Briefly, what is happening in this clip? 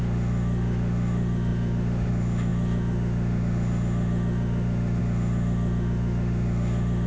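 A small engine running at a steady, unchanging speed, its low hum filling the whole stretch.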